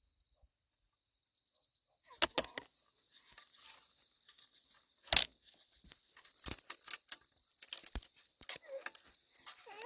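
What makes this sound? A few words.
knocking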